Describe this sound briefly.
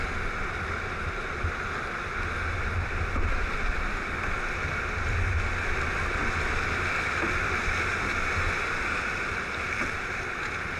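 Rushing whitewater of river rapids, heard from a canoe running them.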